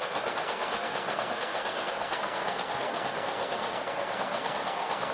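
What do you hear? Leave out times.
Narrow-gauge train cars rolling past, steel wheels clicking and rattling steadily over the rail.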